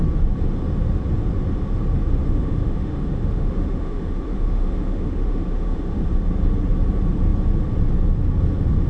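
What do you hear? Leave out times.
Road and engine noise inside a moving car's cabin.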